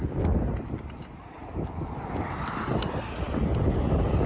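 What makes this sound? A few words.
traffic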